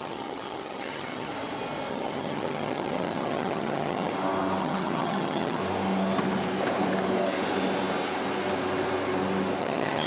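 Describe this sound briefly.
Automated overhead gantry of a pipe storage system travelling on its rails: steady running noise of drive motors and wheels with a constant hum.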